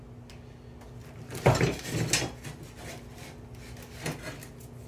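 Knocks and scrapes of a thin wooden test strip and tools being handled on a workbench, a short cluster about two seconds in, with a lighter knock near the end.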